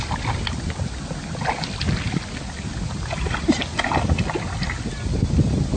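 Water sloshing and splashing in short, irregular strokes over a low rumble of wind on the microphone.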